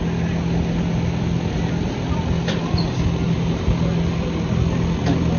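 A steady low mechanical hum from a running motor, holding one pitch throughout.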